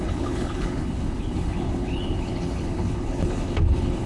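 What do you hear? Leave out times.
Scattered knocks and thumps against the boat's hull while a giant catfish is hand-lined alongside.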